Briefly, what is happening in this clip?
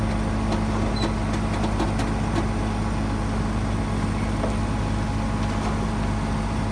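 Diesel engine of heavy earthmoving machinery running steadily.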